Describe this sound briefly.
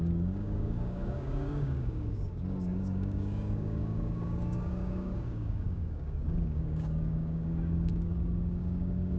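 Inside the cabin of an Opel Kadett C 1204, its four-cylinder engine is heard under way.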